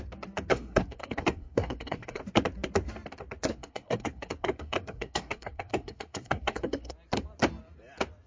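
Tap shoes striking a portable tap board in a fast, irregular run of sharp taps, several a second, with an acoustic guitar strummed along underneath.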